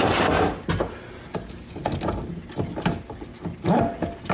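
Metal parts of a 4L60E automatic transmission being handled on a steel workbench: a loud scraping clatter lasting about half a second, then a string of lighter clinks and knocks.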